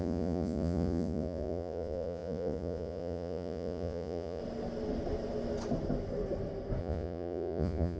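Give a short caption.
SkyTrain car running on the guideway: its linear-induction-motor whine falls steadily in pitch over a rumble of wheels on rail as the train slows, with a few sharp clunks from the track.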